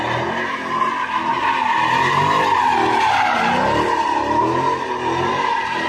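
Dodge Challenger doing donuts: the rear tires squeal steadily while they spin and smoke, and the engine pitch rises and falls over and over with the throttle.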